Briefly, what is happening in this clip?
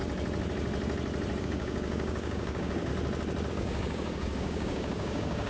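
Ice-crushing machine running loud and steady, breaking slabs of ice and sending the crushed ice down a metal chute into a fishing boat's hold.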